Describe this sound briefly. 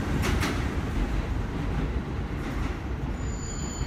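New York City subway train picking up speed.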